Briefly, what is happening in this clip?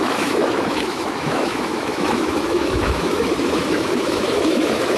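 Shallow river water rushing over stones, with the repeated splashes of feet wading through it at a walking pace.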